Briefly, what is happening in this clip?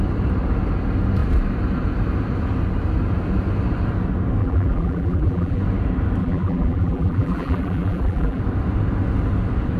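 Steady low road noise of a car driving at cruising speed, heard from inside the cabin: engine and tyres running on the road.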